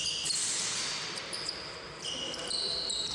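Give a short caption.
Sounds of an indoor basketball game: sneakers squeaking on the court floor in several short, high chirps at different pitches, over the steady noise of play.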